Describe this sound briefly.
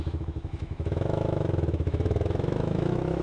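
Suzuki Satria F150 fuel-injected motorcycle's single-cylinder four-stroke engine idling with an even pulse.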